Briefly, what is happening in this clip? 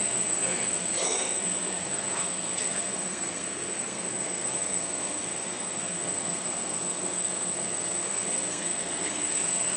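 Gogopress 600-GP rotary heat press running: a steady mechanical hum with a constant thin high-pitched whine and a few faint clicks.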